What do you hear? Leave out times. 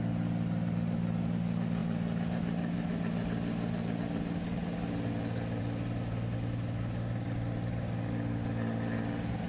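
New Holland 1545 combine harvester running while it cuts and threshes rice.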